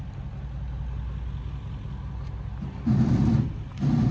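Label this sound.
tow truck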